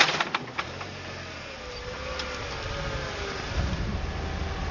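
Propane Toyota forklift running while it sets a loaded pallet down into a pickup bed: a sharp clank at the start, a thin wavering whine in the middle, then the engine rumble growing louder near the end.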